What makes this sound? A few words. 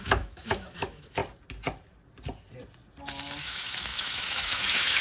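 frying meat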